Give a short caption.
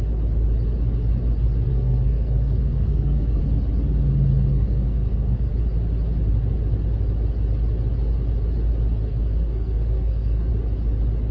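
Car on the move.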